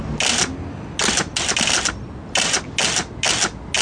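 Rapid heavy breathing from a couple in bed: short breathy gasps, about seven in four seconds.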